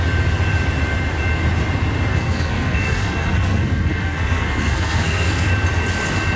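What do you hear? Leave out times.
Amtrak passenger coaches rolling past close by: a steady rumble of wheels on rail over a strong low hum, with thin, steady high-pitched wheel squeal tones.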